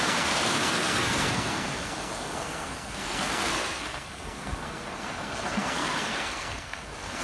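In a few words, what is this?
ocean waves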